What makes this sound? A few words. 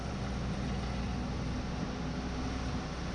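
pushback tug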